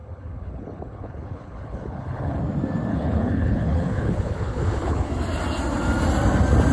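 Boeing 737 jet airliner on final approach, the noise of its turbofan engines growing steadily louder as it comes nearer, with a faint whine above the low engine noise.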